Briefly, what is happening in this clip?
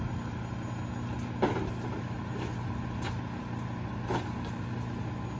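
Heil 5000 rear-loader garbage truck idling steadily while bulky junk is thrown into its rear hopper.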